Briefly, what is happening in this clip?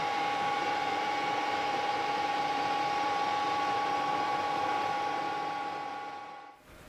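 Metal-working lathe running at a steady speed while turning down a wooden dowel, a steady whine over a hiss.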